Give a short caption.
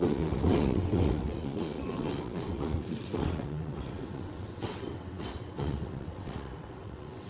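R62A subway train running on the rails: a low rumble with wheels clicking over the track.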